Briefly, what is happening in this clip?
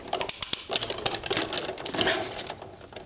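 Hand-cranked die-cutting machine being turned, its rollers pulling a die and cutting-plate sandwich through to cut an opening in a card front.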